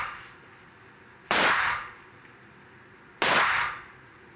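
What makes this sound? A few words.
pistol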